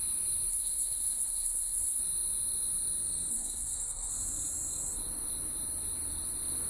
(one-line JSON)
{"title": "Xiaopingding, Tamsui Dist., New Taipei City - Insect sounds", "date": "2012-06-03 07:24:00", "description": "In the morning, Birds singing, Insect sounds, traffic sound, Binaural recordings, Sony PCM D50 + Soundman OKM II", "latitude": "25.16", "longitude": "121.48", "altitude": "251", "timezone": "Asia/Taipei"}